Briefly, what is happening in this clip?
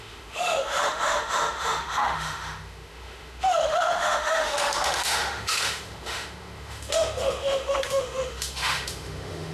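Men's voices talking in short stretches with pauses between.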